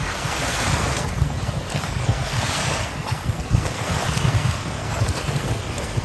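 Wind buffeting the microphone with a steady low rumble, over the hiss and wash of shallow sea water that swells every second or two.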